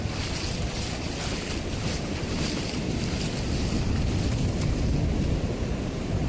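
Sea surf on a sandy beach: shallow waves washing up over the sand, with breakers farther out, in a steady wash. Wind rumbles on the microphone.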